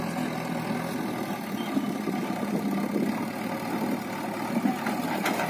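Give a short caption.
Diesel engines of a JCB 3DX backhoe loader and a Mahindra 575 DI tractor running together, the loader working as it lifts a bucket of soil while the tractor idles.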